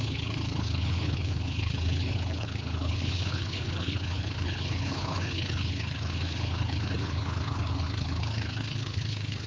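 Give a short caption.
Outrigger pump boat's engine running steadily under way, with the hiss of spray and waves breaking against the hull and outrigger.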